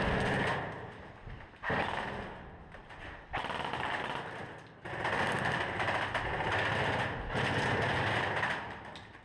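Airsoft gun firing on full auto in four rapid-fire bursts. The last burst runs about four seconds.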